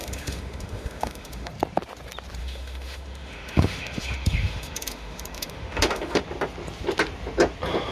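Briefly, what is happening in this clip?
Hand ratchet with a 10 mm socket and extension clicking in short runs as a bolt is undone, mixed with metal clinks and knocks from handling the tool.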